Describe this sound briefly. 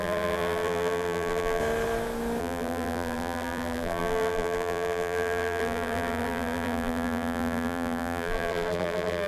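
Formula Renault 2.0 race car's four-cylinder engine at high revs, heard from the onboard camera.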